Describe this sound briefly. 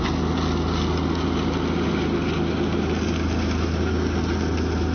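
Amazone Profihopper 4WDi ride-on mower running steadily as it picks up frozen leaves: a low engine drone under the rushing hiss of air and leaves through its collector.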